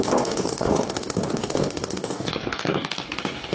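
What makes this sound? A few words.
paintball marker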